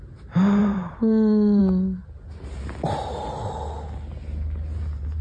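A voice making two drawn-out low vocal sounds, a short one and then a longer one that falls slightly in pitch, followed by a click and a soft rustle.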